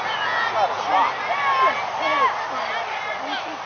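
Indistinct voices calling out and chattering across a softball field, several of them high-pitched, none forming clear words.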